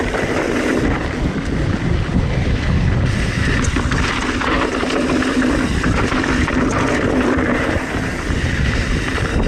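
Mountain bike rolling along a dirt trail: steady tyre noise and wind buffeting the microphone, with scattered knocks and rattles from the bike over bumps.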